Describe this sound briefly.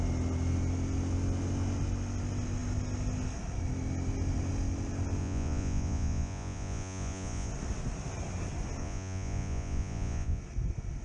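Small sport motorcycle engine on the road.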